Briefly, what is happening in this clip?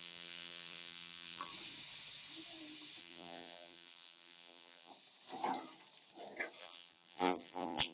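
Ground masala paste sizzling in hot oil in a metal kadhai just after water is poured in.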